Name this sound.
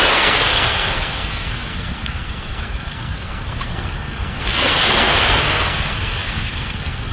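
ocean waves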